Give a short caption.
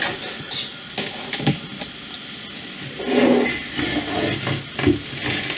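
Hands handling and taking apart 3D-printed plastic suspension parts and a metal bicycle disc brake rotor on a table: repeated small clicks, clinks and rubbing.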